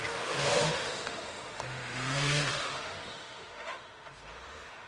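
Off-road 4WD truck engine revving hard in two surges as it drives the course, then dying down.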